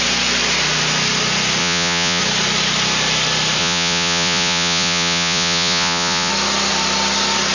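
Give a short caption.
The 20 hp Honda engine of a Mobil-Cut gas-powered yard saw runs loud and steady under load as its saw chain cuts through a unit of lumber.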